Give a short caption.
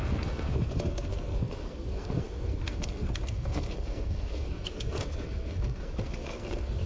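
Wind buffeting the microphone of a mountain bike moving fast downhill, with knobby tyres running over dirt and scattered sharp rattles and clicks from the bike.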